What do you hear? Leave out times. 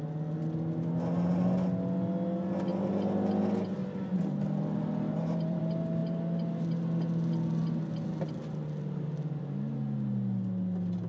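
Renault Mégane R26's engine heard from inside the cabin, repeatedly climbing in pitch as it accelerates and dropping back at gear changes.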